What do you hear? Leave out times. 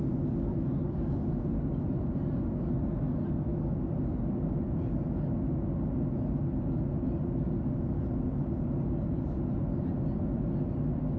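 Steady low rumble of engine and airflow noise inside a Boeing 737-800's passenger cabin.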